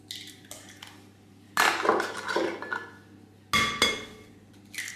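Eggs being cracked against the rim of a glass mixing bowl: two sharp knocks on the glass about two seconds apart, with lighter clicks and taps between them.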